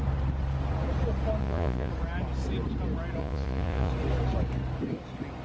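Small boat's motor running with a steady low drone under background chatter; the drone drops away about five seconds in.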